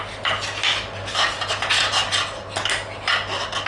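Small painted wooden walking toy being handled on a table, its wooden parts giving an irregular string of light clicks and knocks, two or three a second.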